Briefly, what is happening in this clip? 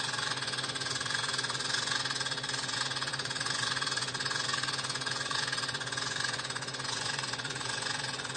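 Idling diesel engine of a Freightliner roll-off truck, running steadily.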